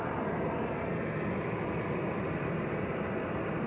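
Gas torch flame running steadily: a loud, even rushing noise as the flame plays over a bronze bust to heat it for a hot patina.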